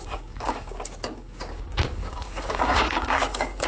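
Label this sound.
zebra finch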